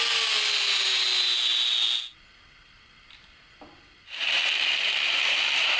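Angle grinder grinding down a weld on a steel hydraulic cylinder, in two runs of about three and two seconds with a quiet gap between, a high whine riding over the grinding noise. A steady low hum starts near the end.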